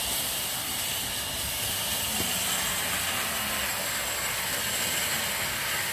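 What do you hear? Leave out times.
Large sawmill band saw running steadily, its blade ripping lengthwise through a thick hardwood plank with a loud, even hiss.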